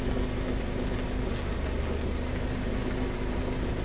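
Steady insect chorus, crickets or katydids, as one constant high trill over a low, even hum and hiss.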